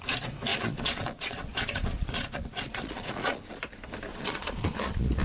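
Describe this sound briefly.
Hand ratchet clicking in quick runs of short back-and-forth strokes while driving a self-tapping screw into sheet metal.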